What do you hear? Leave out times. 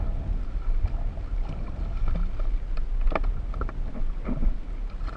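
Wind rumbling on an action camera's microphone over water lapping at a jet ski, with a few sharp knocks and taps from a remora being handled on the jet ski's plastic deck.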